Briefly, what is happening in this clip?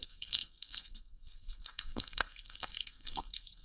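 Oiled hands rubbing and pressing together close to a binaural microphone, making an irregular stream of crackling clicks over a high rubbing hiss.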